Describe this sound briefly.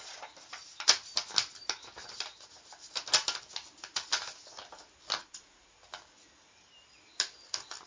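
Scissors snipping through a sheet of paper, a run of short sharp cuts with the paper rustling as it is turned.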